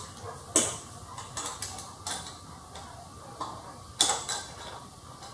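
Irregular light clicks and knocks of hands working at the carburetor, hoses and fittings on a Honda Recon 250 ATV engine, about half a dozen small taps with the sharpest a little past three and a half seconds in.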